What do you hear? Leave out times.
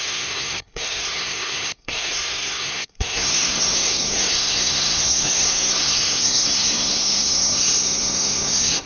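Loud, harsh noise from a scrambled satellite TV channel's audio.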